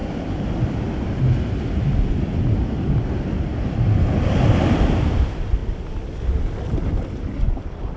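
Small waves breaking and washing up a sandy beach, with wind buffeting the microphone. One wave's wash swells loudest about four seconds in, and the sound fades out near the end.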